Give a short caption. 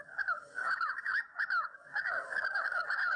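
Grey partridges calling: a dense chorus of rapid, scratchy, creaking calls that overlap one another, with short gaps now and then.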